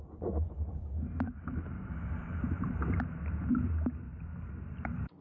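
Muffled rushing and sloshing of river water heard through an underwater camera, a deep rumble with a few sharp clicks, which cuts off abruptly near the end.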